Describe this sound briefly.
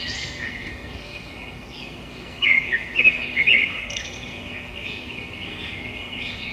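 Birds chirping and calling in quick high notes.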